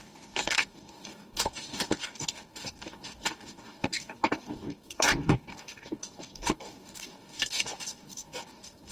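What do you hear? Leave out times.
Irregular rustling, crinkling and light clicking of gloved hands handling plastic wrap, fillings and a bamboo sushi mat.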